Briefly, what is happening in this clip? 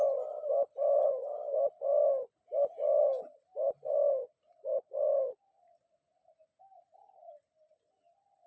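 Spotted dove (cu gáy) cooing.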